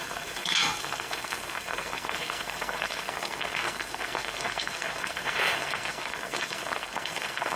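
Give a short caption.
A pot of vegetable and chicken soup simmering on a gas stove with a steady bubbling hiss.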